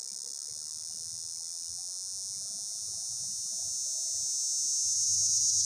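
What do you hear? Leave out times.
Male cicada giving its mating call close up.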